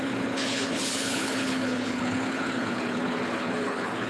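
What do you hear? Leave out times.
Steady low drone of a helicopter overhead, with a few sharp plastic clicks and rattles from a toy garbage truck and its can being handled.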